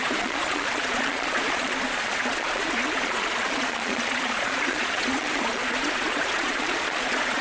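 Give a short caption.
Shallow, rocky forest creek running over stones: a steady babbling rush of water.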